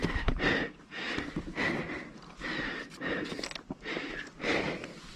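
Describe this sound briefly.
A climber breathing hard and close to the microphone.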